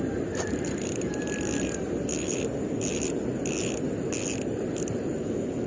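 Fishing reel being cranked, its mechanism clicking in short, evenly spaced strokes about twice a second that stop about four and a half seconds in.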